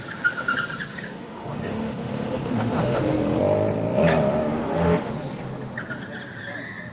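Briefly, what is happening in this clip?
BMW RT-P police motorcycle's boxer-twin engine revving up and dropping back again and again as it is ridden hard through tight cone turns, with short tire squeals between the revs.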